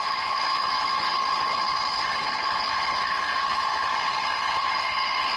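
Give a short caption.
Electric A/C vacuum pump running with a steady whine, evacuating a car's air-conditioning system to draw out moisture and impurities before a refrigerant recharge.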